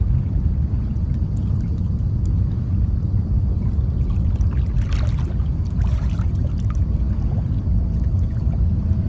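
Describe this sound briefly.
Small lake waves lapping and trickling among shoreline rocks.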